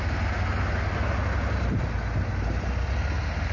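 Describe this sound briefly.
Steady low rumble of a diesel-hauled train running past, with wind buffeting the microphone.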